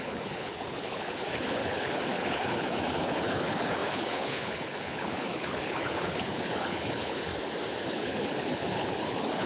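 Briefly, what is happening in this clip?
Small sea waves washing in over rocks and pebbles at the water's edge.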